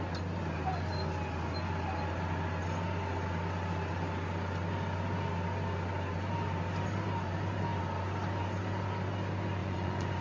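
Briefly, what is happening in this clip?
Tractor engine running steadily under load, towing a disc harrow through the soil.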